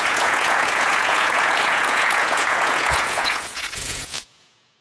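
Audience applauding: dense, steady clapping that cuts off suddenly about four and a half seconds in.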